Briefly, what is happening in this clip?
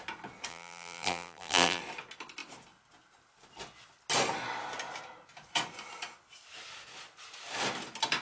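Irregular metallic clinks, scrapes and rattles of hands working metal parts, armored cable and tools at a boiler's aquastat control while its line-voltage wires are connected.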